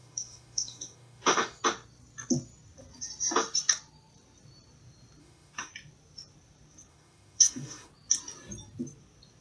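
Irregular small clicks and taps of steel needle-nose pliers pressing and handling a square of aluminium foil glued onto a lead pellet on a hard tabletop, about a dozen scattered through, a few of them sharper than the rest.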